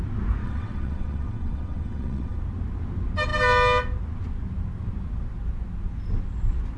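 Volvo B7R diesel coach heard from inside the cabin on the move: a steady low rumble of engine and road noise. About three seconds in, one short horn blast lasts about half a second.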